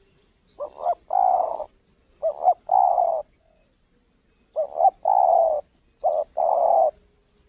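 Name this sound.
dove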